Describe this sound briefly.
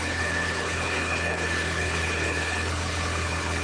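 A 1960 Hoover Convertible Model 31 upright vacuum cleaner running steadily while vacuuming: a deep motor-and-fan hum with a thin, steady high whine above it. The lower hum shifts slightly now and then.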